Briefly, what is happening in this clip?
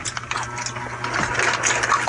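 Snack eating: crunching chips and crinkling plastic snack wrappers, many small crackles throughout. A steady low hum runs underneath.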